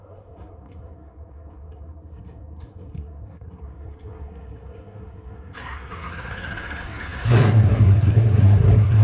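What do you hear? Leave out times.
Car engine on track at a distance, running hard.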